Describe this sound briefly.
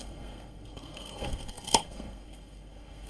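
Raw carrot being bitten and chewed: scattered crunching clicks.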